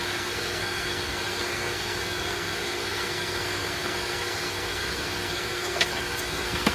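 Steady background hum and hiss, like a fan or electrical equipment running in a small room. A few light clicks come near the end as multimeter test probes are handled.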